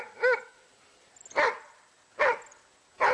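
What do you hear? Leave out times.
Dog barking at a cobra it is confronting.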